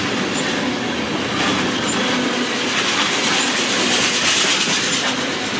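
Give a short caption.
Freight train tank cars rolling past at close range: a loud, steady noise of steel wheels on rail with a regular clacking.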